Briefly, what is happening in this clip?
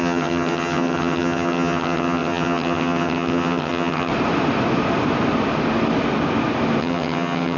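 JR East E2 series Shinkansen train running in along the platform as it arrives.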